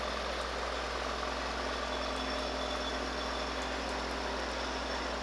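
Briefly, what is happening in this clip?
Diesel switcher locomotive passing a grade crossing behind a passenger car.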